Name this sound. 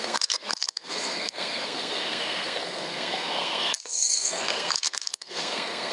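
air rifle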